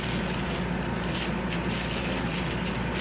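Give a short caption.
Plastic bubble-wrap packaging rustling and crinkling irregularly as a camera body is unwrapped by hand, over a steady background hum.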